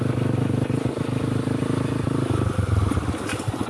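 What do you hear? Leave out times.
Small motorcycle engine running as the bike rides a rough dirt trail.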